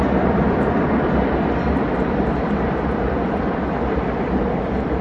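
Helicopter flying along a mountainside carrying an underslung cargo load on a cable; its rotor and engine give a steady sound that slowly grows a little quieter.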